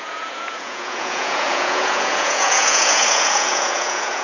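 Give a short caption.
Street traffic with a motor vehicle passing close by.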